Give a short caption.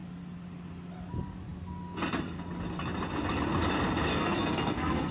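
Caterpillar D6M LGP crawler dozer driving and turning: its diesel engine running under load with the steel tracks clanking and squealing over the rollers.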